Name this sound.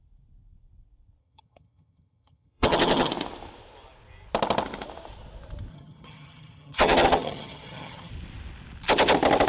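machine gun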